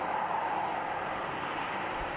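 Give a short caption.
Airbus A380's four Rolls-Royce Trent 900 jet engines at takeoff climb power: a steady jet roar as the airliner climbs away.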